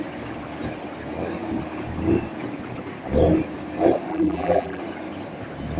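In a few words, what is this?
air horn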